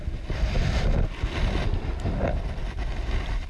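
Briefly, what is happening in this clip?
Wind buffeting the microphone over a noisy rush, with a few dull knocks from handling.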